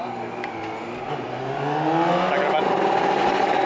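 A racing motorcycle engine running, growing louder and rising slightly in pitch over the second half.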